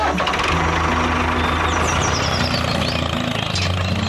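Engine turning over and starting, then running steadily at idle.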